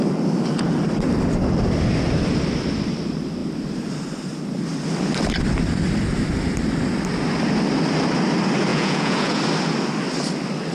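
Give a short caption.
High surf breaking on a sandy beach.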